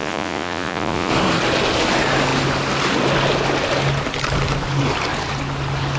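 Small waves lapping and washing over the rocks at the water's edge, with wind on the microphone and a steady low hum underneath.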